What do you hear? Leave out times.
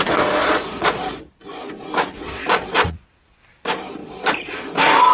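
Canon inkjet printer feeding and printing a sheet, its mechanism clattering in two spells with a brief pause between.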